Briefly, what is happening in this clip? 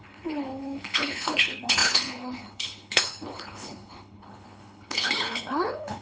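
Small plastic toy food pieces and Play-Doh tub lids clicking and clattering against a tiled floor as they are picked up and set down, a dozen or so sharp knocks. A child's wordless voice comes in briefly in between.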